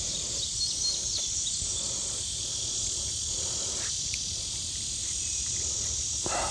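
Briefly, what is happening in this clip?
Steady, high-pitched chorus of insects, an unbroken hiss-like drone, with a faint low rumble underneath and a few soft clicks.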